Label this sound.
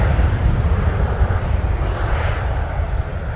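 jet airliner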